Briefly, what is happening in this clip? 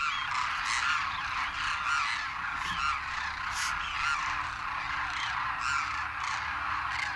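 A large flock of demoiselle cranes calling as they take off and fly: a dense, unbroken chorus of many overlapping calls.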